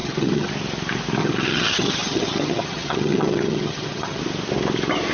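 Domestic cat purring steadily, a low rapid rattle that comes in alternating stretches with each breath, with a few faint clicks and a soft hiss about two seconds in.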